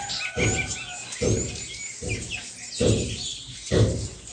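Small birds chirping in the background, over soft low thumps that come about once a second as rice is mixed and mashed by hand on a steel plate.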